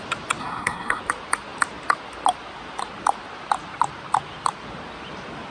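An animal's short, sharp chip calls repeated about four times a second, slowing and stopping about four seconds in.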